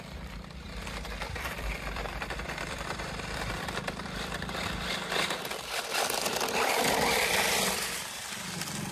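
Battery-powered RC drift car running over a concrete road toward the listener. Its motor and tyre noise builds gradually and is loudest about six and a half seconds in, as it passes close by.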